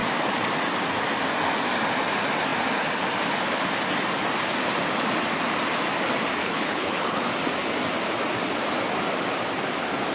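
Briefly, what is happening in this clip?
Steady, unbroken rushing noise like running water, even in level throughout.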